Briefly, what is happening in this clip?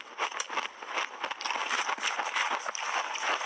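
Shaved ice coated in matcha powder being bitten and chewed close to lapel microphones: a dense, irregular stream of crisp crunches and crackles.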